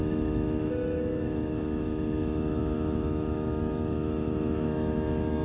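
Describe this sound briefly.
Airbus A320 cabin noise in the climb just after takeoff: the jet engines give a steady hum of many fixed tones over a low rumble of air.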